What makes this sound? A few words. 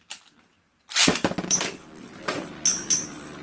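spinning top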